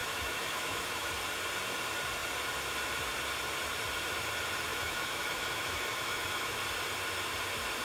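Heat embossing tool running steadily, blowing hot air to melt embossing powder on stamped cardstock: an even rushing of air with a faint whine in it.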